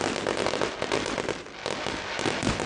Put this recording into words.
FireWorks in Normandy, Zoom F3 and two Rode NT55